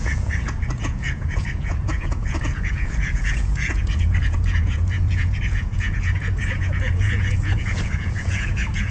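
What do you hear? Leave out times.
A group of mallards quacking, many short calls overlapping without pause, over a steady low rumble.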